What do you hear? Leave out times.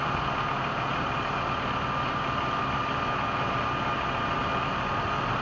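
Vehicle engine idling steadily, with a constant high-pitched whine over it.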